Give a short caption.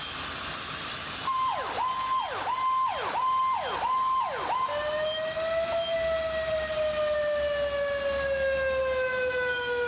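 Emergency vehicle siren, loud: held at a high pitch with about five quick sharp dips.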